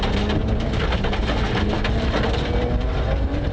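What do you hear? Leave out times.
BMW 325 Group H rally car's straight-six engine revving hard, its pitch climbing, holding and dropping again and again through gear changes at full speed on gravel, heard from inside the cabin. Gravel crunches and stones clatter against the underside over a constant low road rumble.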